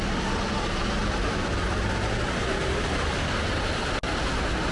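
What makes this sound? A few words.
traffic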